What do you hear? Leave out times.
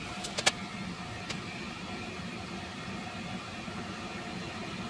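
Hot air gun running steadily, its fan blowing with a faint hum as it heats a warped plastic tuning dial.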